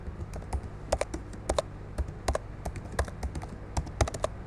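Typing on a computer keyboard: quiet, irregular key clicks, about four or five a second with short gaps, over a faint steady low hum.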